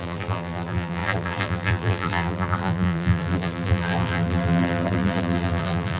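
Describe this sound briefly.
Mastiff puppies chewing raw turkey, bones and all, with wet smacking and licking and many sharp cracks and crunches of bone.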